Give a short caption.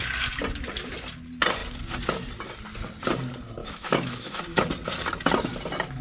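Irregular clinks and knocks of cookware and utensils, the clatter of a pot being handled while cooking.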